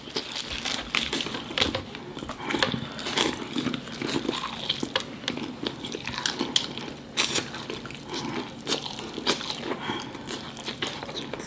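Crispy breaded fried chicken being bitten and chewed, the crust crunching and crackling in an irregular stream of small clicks.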